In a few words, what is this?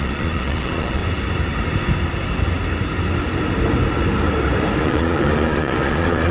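freight train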